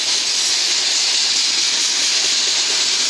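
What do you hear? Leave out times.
Loaded crude-oil tank cars of a freight train rolling past close by. Steel wheels clatter steadily on the rail, with a high hiss of wheel on rail and the repeated pounding of flat spots worn into some of the wheels.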